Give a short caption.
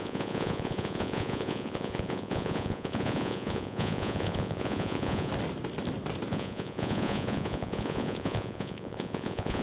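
Aerial fireworks display: many shells bursting in a dense, unbroken barrage of bangs, with no pause.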